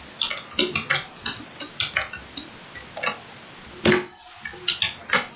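Scattered short clicks of a computer mouse and keyboard, about a dozen irregular taps, the loudest about four seconds in.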